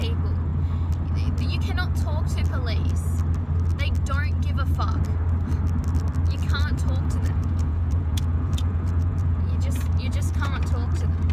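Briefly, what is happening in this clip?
Steady low rumble of a car being driven, heard from inside the cabin, with a person talking over it.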